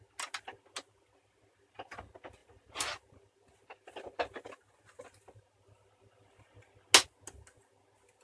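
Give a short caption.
Plastic screen bezel of a Sony Vaio laptop being pried off by hand and with a wooden-handled tool: irregular sharp plastic clicks and snaps, with a few short bursts of scraping.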